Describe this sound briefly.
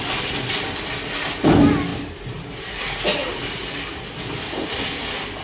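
Children's footsteps and shuffling on a stage as they walk into place.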